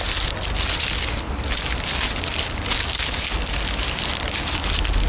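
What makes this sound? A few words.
food wrapper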